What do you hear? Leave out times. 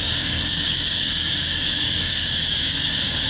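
A steady, high-pitched chorus of insects that runs on without a break, over a low rush of small waves breaking on the beach.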